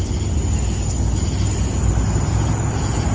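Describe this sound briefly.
Night insects trilling steadily in one unbroken high tone, over a steady low rumble.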